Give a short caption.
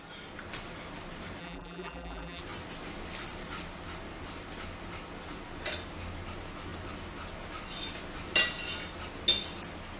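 Metal forks clinking and scraping on plates while eating, in scattered sharp clicks.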